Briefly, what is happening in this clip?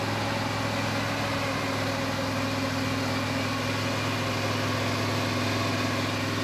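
Diesel engine of a log-laden logging truck running hard at steady high revs as it labours up a wet, muddy road where it struggles for grip.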